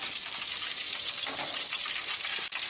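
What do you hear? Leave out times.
Ribs sizzling on a grill grate over hardwood lump charcoal.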